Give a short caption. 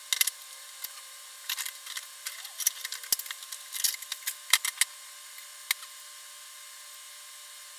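Wooden boards knocking and clacking against each other and the clamp bars as they are laid and pushed into place.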